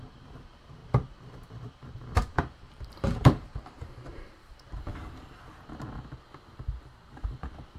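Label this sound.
shrink wrap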